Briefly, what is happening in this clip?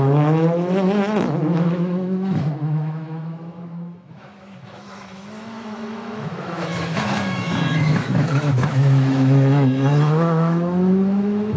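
Rally car engines revving hard at speed, the pitch climbing and dropping with each gear change. The sound swells and fades several times as cars go by.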